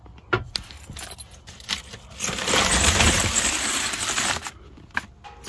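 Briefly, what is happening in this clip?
Keys jangling and clinking amid handling noise: scattered clicks and knocks, with two long spells of loud rustling.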